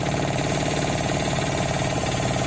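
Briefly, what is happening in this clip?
A boat's onboard engine running steadily, an even mechanical drone with a fast, regular beat.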